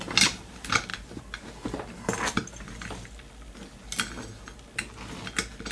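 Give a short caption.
Scattered clinks and taps of small steel hardware (a Bowflex cable hook, its bolt and bracket) being handled and unbolted with a nut driver.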